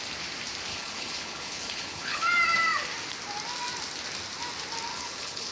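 Steady rain falling on wet concrete pavement, with a child's short high-pitched shout about two and a half seconds in.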